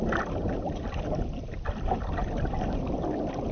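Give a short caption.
Sea water sloshing and lapping against the hull of a small wooden outrigger boat, with wind on the microphone.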